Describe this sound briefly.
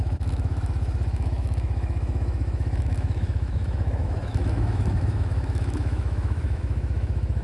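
Honda ATV engine running steadily at an even speed while the quad is ridden.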